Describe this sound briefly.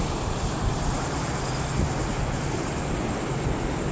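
Wind buffeting the microphone over the wash of breaking surf.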